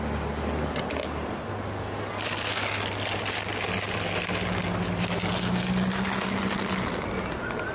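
A clear plastic bag crinkling as it is handled, a dense run of crackles starting about two seconds in and lasting several seconds.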